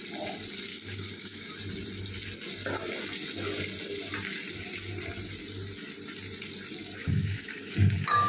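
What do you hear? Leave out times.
Marinated chicken and sliced onions sizzling in hot oil in an iron kadai: a steady hiss that starts abruptly, with a few clinks of a steel spoon against the pan.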